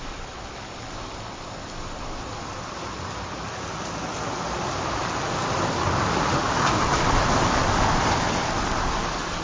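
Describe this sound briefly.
Steady rain falling on roofs and the street.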